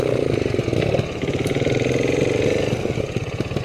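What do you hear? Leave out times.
Trials motorcycle engine running at low revs and blipped up and down in short surges.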